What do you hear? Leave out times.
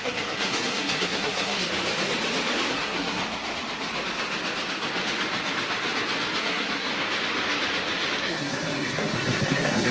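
Steam locomotive whistle sounding a chord in four blasts, long, long, short, long: the grade-crossing signal. Before and after it, the steady rattling run of a model train's wheels on the track.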